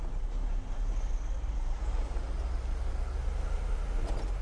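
Ashok Leyland Dost light truck heard from inside its cab while driving: a steady low engine drone under road and tyre noise, with a single brief click near the end.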